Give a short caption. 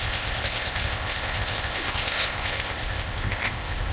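Vegetarian spring rolls deep-frying in hot oil: a steady sizzle full of fine crackles.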